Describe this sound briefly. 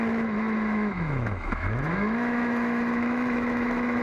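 BMW S1000RR's inline-four engine running hard at high revs.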